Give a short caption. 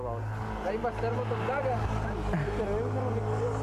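Motorcycle engine idling steadily.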